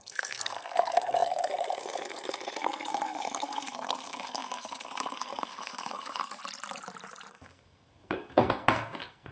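Water running into a container, its pitch rising slightly as it fills, then cut off suddenly; a few clunks follow near the end.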